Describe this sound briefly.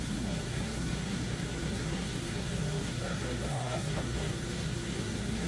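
Westinghouse 14,500-watt portable generator engine running at a steady constant speed, a continuous low drone with no change in pitch.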